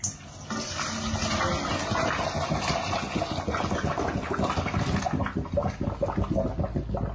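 Boiled potatoes, fennel and carrots and their hot cooking water poured from a pot into a metal colander in a sink: after a brief clink, water gushes and splashes for several seconds, then thins to trickling and dripping as it drains.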